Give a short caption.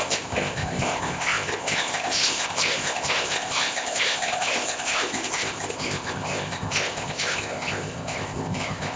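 A 1450 folder gluer for lock-bottom boxes running at production speed: a steady low machine hum with a fast, even clatter as carton blanks feed through its belts and folding sections.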